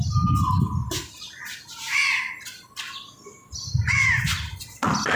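Crows cawing, two calls about two seconds apart, over low bursts of rumble. A loud, sudden sharp sound comes near the end.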